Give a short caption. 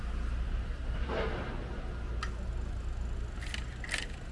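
Steady low rumble of city street traffic heard from a moving bicycle.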